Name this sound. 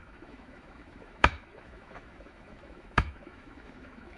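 knocks and water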